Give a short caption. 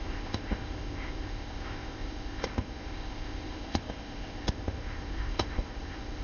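Buttons on an RZNC-0501 handheld CNC controller's keypad being pressed, sharp clicks often in pairs and in a quick run of about six early on, scattered through, over a steady electrical hum.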